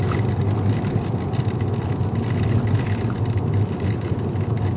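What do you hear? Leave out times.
Steady car noise heard from inside the cabin while driving: engine and tyre rumble on a mountain road, low and even throughout.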